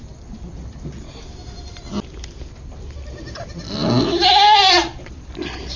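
A goat doe in labour bleating once: a loud call about three and a half seconds in, lasting about a second, that rises and then falls in pitch.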